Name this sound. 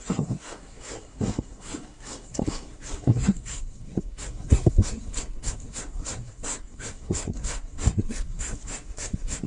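woodworking hand tool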